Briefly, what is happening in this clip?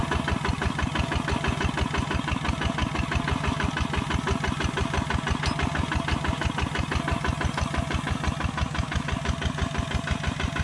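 Kubota ZT140 single-cylinder diesel engine running steadily under plowing load, with a rapid, even thumping beat.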